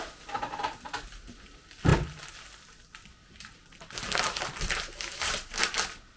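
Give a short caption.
Plastic vacuum-bag film crinkling and rustling as hands press it down over a composite layup, with a few sharp knocks before it and one click after it.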